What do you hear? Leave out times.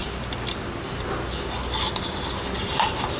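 Small plastic clicks and taps as a spin centre cap and its ring are handled and pressed into an alloy wheel's centre hole.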